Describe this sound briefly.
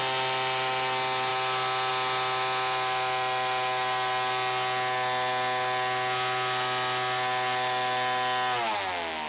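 Motor and propeller of a radio-controlled model airplane, heard up close from a camera on board: a loud, steady buzzing drone.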